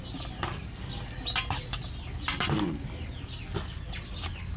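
Spoon and fork clinking and scraping against a stainless-steel bowl while mixing a flaked fish and egg mixture, with a few sharp clinks about one and a half and two and a half seconds in. Birds chirp throughout in the background.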